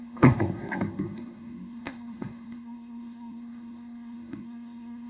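Steady electrical hum with a faint higher tone. About half a second in it is broken by a short cluster of clicks and crackles, followed by a few lone ticks.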